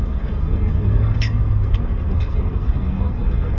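Steady low drone of a moving limousine heard from inside its cabin, with voices talking and a sharp champagne-glass clink about a second in.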